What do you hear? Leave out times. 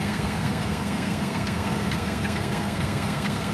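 John Deere combine's diesel engine idling steadily, with a constant low hum and a faint steady whine above it.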